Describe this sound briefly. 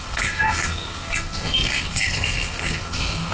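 3x3 Rubik's cube being turned by hand.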